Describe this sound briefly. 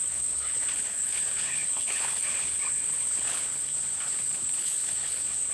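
A steady high-pitched insect trill, with scattered rustles and crunches in dry leaves.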